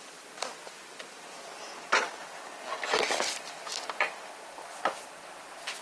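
Scattered light clicks and knocks, irregularly spaced, from handling a paint-covered vinyl record while tilting it, the loudest a sharp knock about three seconds in.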